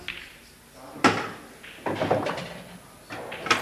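Pool cue striking the cue ball with one sharp click a little over a second in, followed by balls rolling and knocking on the table as a yellow is potted, with more clicks near the end.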